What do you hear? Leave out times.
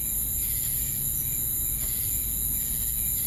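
Chorus of crickets and other insects.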